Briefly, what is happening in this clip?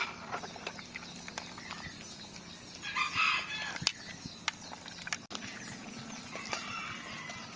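Chickens calling.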